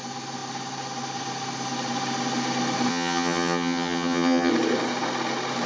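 NOVA Voyager drill press running at about 1,000 rpm, its Norseman Vortex Point step drill bit cutting into a hard steel bar. A steady motor hum sits under the scratchy noise of the cut, which grows louder over the first few seconds as the bit bites in.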